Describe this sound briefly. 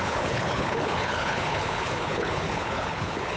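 Freight tank cars rolling past at close range.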